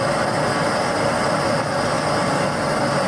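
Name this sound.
gas burner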